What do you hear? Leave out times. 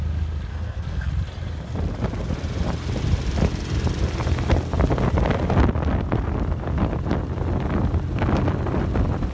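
Sidecar motorcycle's engine running steadily while riding, with wind rushing over the microphone.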